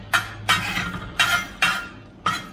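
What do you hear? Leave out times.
Steel spatula and fork scraping and clinking against a steel bowl and an iron tawa in about a dozen short, irregular strokes. Under them is a faint sizzle of an egg-white-coated lentil kabab frying in butter.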